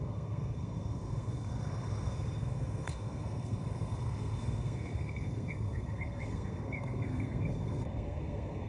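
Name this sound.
golf club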